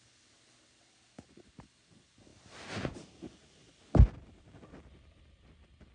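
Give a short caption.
A few small handling clicks and a brief rustle.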